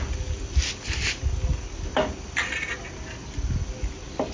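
Basting brush dabbing and swishing in a small stainless-steel saucepan of barbecue sauce, with two light metallic clicks of the brush against the pan, over a low steady rumble.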